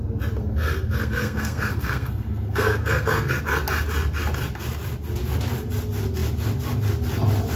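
Hand saw cutting through a wooden board with quick, even back-and-forth strokes, starting about half a second in.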